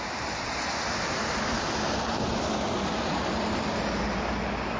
Soundscapes > Urban
Bus driving by recorded on an iPhone in an urban area.
bus, transportation, vehicle